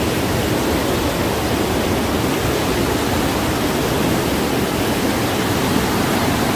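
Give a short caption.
A mountain stream swollen by the rainy season rushing over rocks: a loud, steady sound of fast-flowing water.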